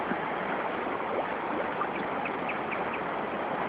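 Steady wash of a flowing river around a wader, with a few faint short high chirps a little past halfway through.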